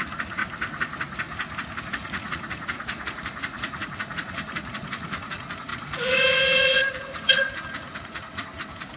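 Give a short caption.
Miniature steam locomotive working a passenger train, its exhaust beating in a rapid, even rhythm that slowly fades as it draws away. Late on.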